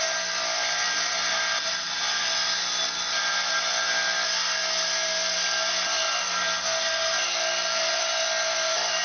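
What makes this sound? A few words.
bench buffer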